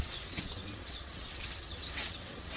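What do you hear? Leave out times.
Small birds chirping rapidly and repeatedly, with scattered short crackles of dry leaf litter.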